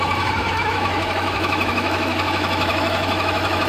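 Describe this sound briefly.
Small electric motor of a toy pottery wheel whirring as the turntable spins, over a steady low hum.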